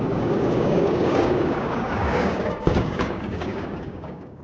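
Die-cast Hot Wheels monster trucks rolling down a plastic track, a steady rattling rumble that swells and then fades, with two sharp knocks about three seconds in as the trucks crash.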